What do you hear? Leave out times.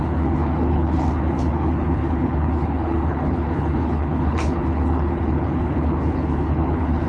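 Steady cabin noise inside a Boeing 737-800: the deep, even rumble of its CFM56 engines and the airflow, with a faint steady hum.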